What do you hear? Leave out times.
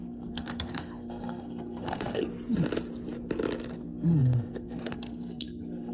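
Gloved fingers crumbling dry chunks of red clay inside a plastic bag.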